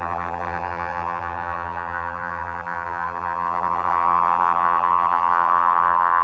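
Sound decoder in an H0 Esslinger diesel railcar model playing a steady diesel engine running sound through its small onboard speaker. It grows louder about halfway through as the railcar comes close.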